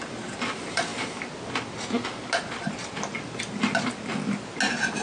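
Metal spoon clicking and scraping faintly against a ceramic bowl as the last of a salad is scooped up, a few light irregular clinks, the loudest a little after four and a half seconds in.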